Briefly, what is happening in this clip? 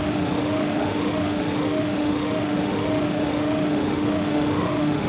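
Interior of an MTR M-Train (Metro-Cammell electric multiple unit) car running through a tunnel and pulling into a station: steady rolling noise with a steady hum.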